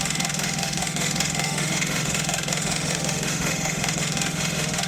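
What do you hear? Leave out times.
Small two-wheel tractor's engine running steadily under way, heard close up from the driver's seat.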